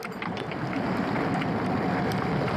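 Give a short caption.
Suzuki outboard motor running steadily as the canoe trolls through choppy water, with wind noise over it.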